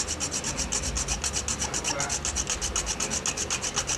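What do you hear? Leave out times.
Fine-toothed hobby saw blade cutting through a small model-car part in quick back-and-forth strokes, a rapid rasping.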